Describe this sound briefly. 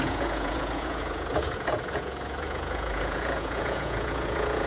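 Diesel engine of a 1980 Mitsubishi FD25 forklift running as the truck drives and turns, its pitch rising and falling with the throttle.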